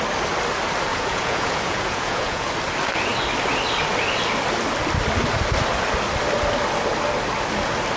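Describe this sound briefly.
Steady rushing of a creek running high with rainfall runoff.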